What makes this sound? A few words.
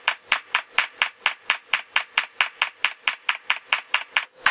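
computer keyboard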